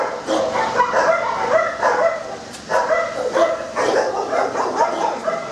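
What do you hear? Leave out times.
Several kennelled dogs barking at once, overlapping barks that keep up without a pause.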